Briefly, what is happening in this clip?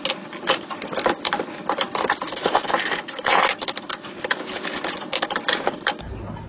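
Hand ratchet clicking as it loosens the Allen-head crankcase bolts of a 66/80cc two-stroke bike engine, with small metal clinks of tool on bolt.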